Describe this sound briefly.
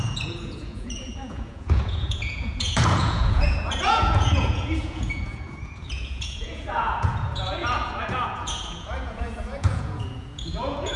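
A volleyball being hit back and forth in an echoing sports hall: a string of sharp smacks of hands and arms on the ball.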